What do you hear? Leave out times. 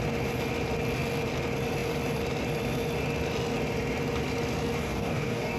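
Disc sander running with a steady hum while the ends of a segmented wood pen blank are pressed against the sanding disc to take off built-up CA glue.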